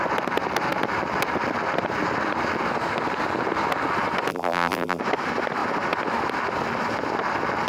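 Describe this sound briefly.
Loud, steady tyre and road noise from a car driving on a freeway connector ramp, heard inside the cabin, with faint scattered clicks through it.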